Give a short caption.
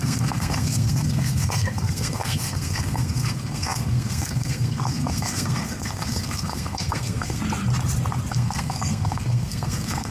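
Puppies suckling at their standing mother dog: many small, irregular wet smacks and clicks.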